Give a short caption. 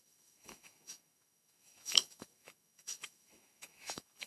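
Scattered light clicks, taps and rustles of a Nexus 5 smartphone being handled and turned over in the hand.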